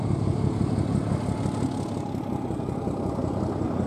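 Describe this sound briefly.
Diesel locomotive hauling a train past.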